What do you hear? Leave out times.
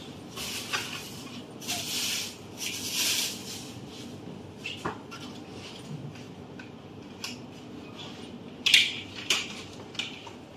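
Fabric sleeve of a bed rail panel rustling and swishing as plastic tubes are pushed and slid through it, in repeated short swishes.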